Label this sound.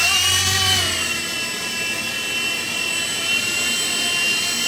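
toy helicopter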